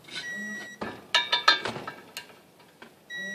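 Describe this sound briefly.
Socket wrench tightening half-inch bolts into a steel cross member.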